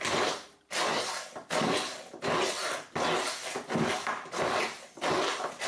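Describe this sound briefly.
Bamix immersion hand blender with its multi-blade pulsed in many short bursts, chopping chickpeas into hummus.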